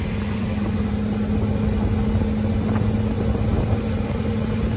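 Turbocharged Jeep 4.0L straight-six running steadily at highway cruising speed, mixed with road and wind noise from the open cab. A thin high whine sits steadily above the engine drone.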